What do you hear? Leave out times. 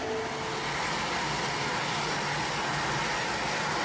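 Airbus A320-family airliner's jet engines at takeoff power, a loud steady rush with a held whine.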